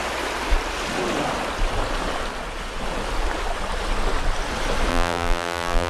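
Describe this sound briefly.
Small waves washing onto a sandy shore.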